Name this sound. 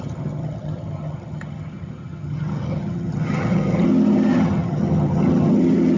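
off-road car engine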